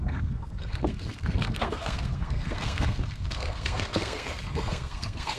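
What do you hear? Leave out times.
Wind rumbling on the microphone over a fishing kayak on the open ocean, with water lapping and a steady scatter of small irregular clicks and knocks.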